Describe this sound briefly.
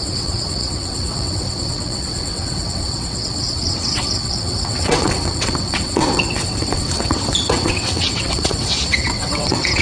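Tennis balls struck by rackets and bouncing on a hard court during rallies: sharp pops in short runs.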